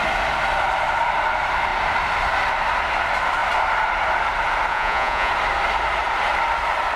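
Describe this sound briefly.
A container freight train passing on main-line track.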